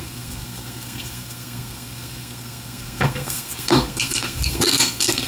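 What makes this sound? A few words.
pencils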